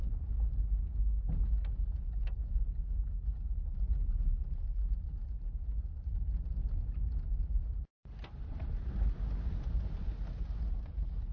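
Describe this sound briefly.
Engine and tire noise of a Chevrolet vehicle heard from inside the cab while it drives over a rough dirt track: a steady low rumble with scattered light rattles and clicks.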